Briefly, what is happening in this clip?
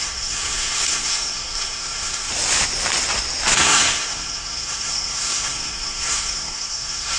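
Steady high-pitched insect chorus in an oil palm plantation.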